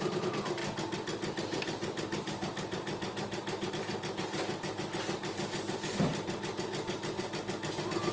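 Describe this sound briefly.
CNY E900 computerized embroidery machine stitching a design, its needle running in a rapid, even rhythm over a whirring motor tone that changes pitch from stretch to stretch.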